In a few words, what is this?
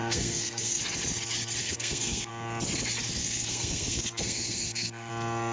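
steam cleaner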